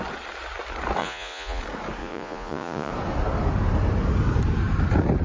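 Car driving at speed, heard from inside the cabin: steady road and wind noise with a low rumble that grows louder about halfway through.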